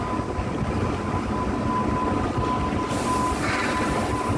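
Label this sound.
ship engine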